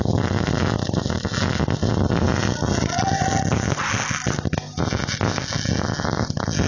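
MIG welding arc crackling steadily as a bead is laid along steel tubing, with a brief break in the arc about four and a half seconds in.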